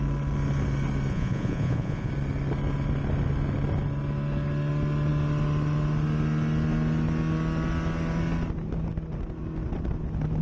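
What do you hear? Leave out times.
Four-cylinder dirt-track race car's engine heard from inside the cockpit, running hard at high revs.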